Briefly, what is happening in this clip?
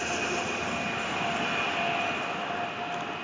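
Passenger multiple-unit train passing on electrified track.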